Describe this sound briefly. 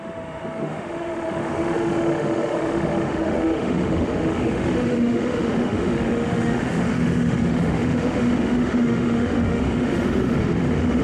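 Long intermodal freight train hauled by an electric locomotive passing close by.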